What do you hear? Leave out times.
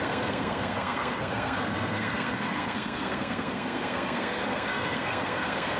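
BNSF freight train cars rolling past at steady speed: continuous wheel-on-rail noise with clickety-clack from the rail joints and a thin, high wheel squeal.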